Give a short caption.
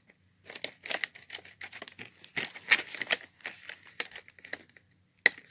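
Packaging being torn and crinkled open by hand, with scattered small handling clicks.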